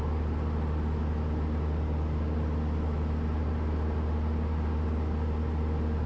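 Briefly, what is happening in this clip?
Single-engine light aircraft's piston engine and propeller droning steadily in flight, heard from inside the cabin.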